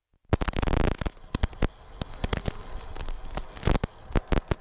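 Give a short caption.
Wind and road rattle on the microphone of a camera mounted on a moving bicycle: a loud rushing noise full of sharp crackles and knocks.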